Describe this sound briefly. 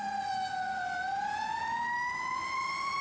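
Fire engine siren wailing.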